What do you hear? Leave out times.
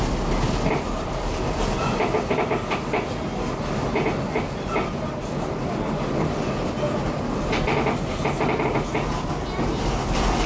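Tram running along its track with a steady low rumble of wheels on rail and scattered clicks and knocks, some coming in short clusters.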